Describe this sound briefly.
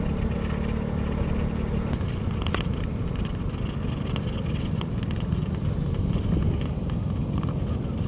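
Yamaha Taurus motorbike riding through city traffic: steady engine rumble mixed with road and wind noise, among other motorbikes as it comes up to a red light.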